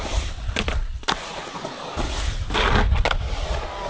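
Skateboard wheels rolling on a concrete bowl, a low steady rumble. There are a couple of sharp clacks from the board about a second in, and a louder stretch of rolling near the end.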